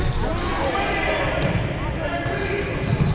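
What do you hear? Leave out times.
Basketball being dribbled on a hardwood gym floor during play, with players' and spectators' voices echoing around a large hall.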